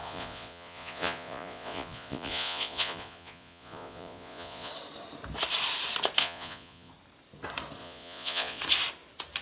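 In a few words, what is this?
paper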